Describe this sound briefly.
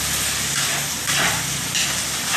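Snails and onion stir-frying in a wok, sizzling steadily, with repeated sharp clicks of chopsticks stirring against the pan.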